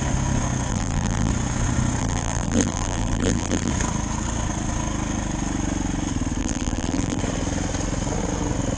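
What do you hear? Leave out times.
Dirt bike engine running as the bike rides a rough trail.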